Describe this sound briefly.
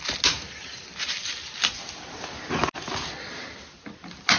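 Bicycle pedal being fitted to the crank arm by hand: a run of light clicks and ticks from the pedal spindle and crank, broken by a few sharper knocks.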